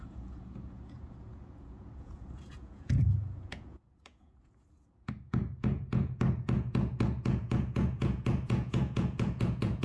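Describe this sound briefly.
Small hammer tapping a slotted roll pin into the base of a Bren 2 folding charging handle.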